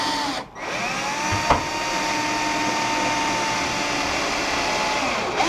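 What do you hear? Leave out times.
Cordless drill running at full speed in three long runs, each spinning up and winding down, as it pre-drills 1/8-inch holes in timber framing.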